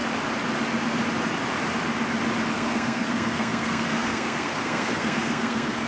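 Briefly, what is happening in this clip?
A ferry's engine running with a steady low hum under the rush of the churning wake and wind on the microphone.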